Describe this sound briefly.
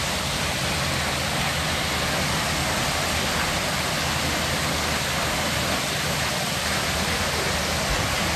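Overflow water from a hot spring pouring steadily over a stone sill and splashing into a pool below: a constant, even rush of falling water.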